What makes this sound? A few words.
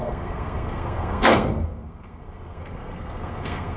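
rifle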